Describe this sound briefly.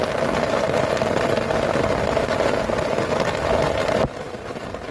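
Heavy rain beating on the tent's fabric, a dense steady patter that dips briefly several times.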